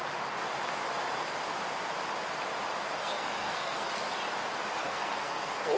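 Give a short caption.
Steady chorus of insects at dusk.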